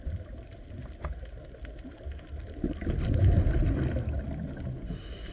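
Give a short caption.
Scuba diver breathing through a regulator underwater.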